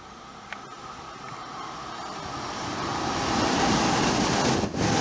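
Approaching train: a rising rumble and rail noise that grows steadily and is loud from about three and a half seconds in, with a brief dropout near the end.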